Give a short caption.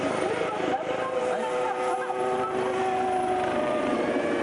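Kawasaki OH-1 twin-turboshaft helicopter flying low display passes: a steady turbine-and-rotor whine made of several stacked tones.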